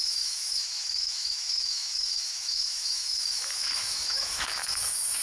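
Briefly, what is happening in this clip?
Night-time outdoor ambience of crickets chirring steadily.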